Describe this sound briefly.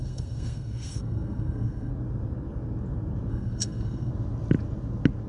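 Steady low rumble of a car driving slowly, heard from inside the cabin.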